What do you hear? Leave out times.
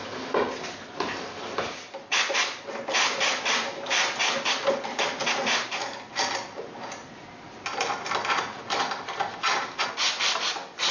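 Socket wrench turning a nut and bolt through the bobbins of a Suzuki GSX1400's floating front brake disc, making rasping clicks in repeated bursts with short pauses. The bobbins are clogged with brake dust, which makes them creak as they turn instead of rotating silently.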